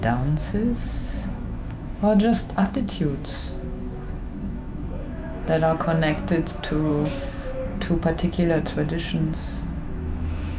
Harare South, Harare, Zimbabwe - Batsirai Chigama - inspiration could be a word...
We are with the poet Batsirai Chigama in the Book Café Harare where she works as a gender officer and project coordinator for the FLAME project. It’s late afternoon, and you’ll hear the muffled sounds of the rush-hour city, and people’s voices roaming through Book Café...What has been Batsi’s way into writing and performing, and how does she see her role as a women and poet in her country? Is the city an inspiration in her work…? In this part of our conversation, Batsi takes us to the very beginnings of her career as a performance poet….
The complete interview with Batsi is archived here:
29 August 2012, 17:07